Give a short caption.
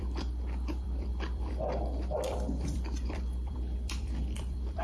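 Close-miked eating: a person chewing and biting chicken on the bone.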